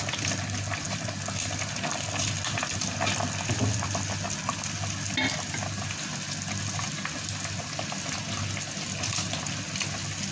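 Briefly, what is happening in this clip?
Broth at a rolling boil in a stainless-steel pot, a steady bubbling hiss.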